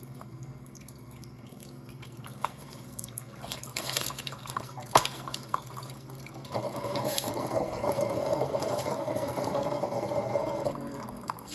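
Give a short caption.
Crinkling and clicks of an insulated lunch bag being handled.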